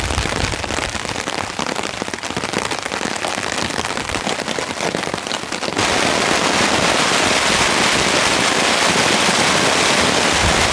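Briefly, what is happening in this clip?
Heavy rain.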